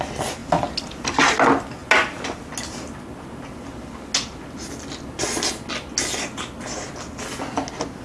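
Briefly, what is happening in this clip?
Close-up eating sounds: chewing and slurping Jjapaghetti instant jjajang noodles from a paper cup, with wooden chopsticks clicking and scraping against the cup. Irregular small clicks and scrapes.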